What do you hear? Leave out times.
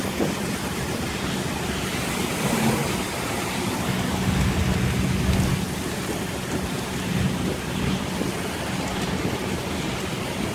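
Heavy rain on the windscreen and roof of a moving vehicle, heard from inside the cabin, over the steady low hum of the vehicle's engine and wet-road noise.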